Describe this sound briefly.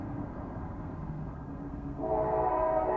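Norfolk Southern freight locomotive's multi-note air horn sounding the grade-crossing signal: two long blasts, a short one.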